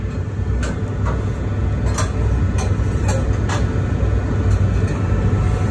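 Gloved hands rolling and folding a flatbread wrap on a cutting board, making a handful of soft, irregular taps and clicks over a steady low kitchen hum.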